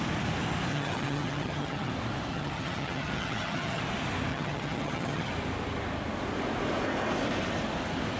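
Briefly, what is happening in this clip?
Steady outdoor rumble of road traffic.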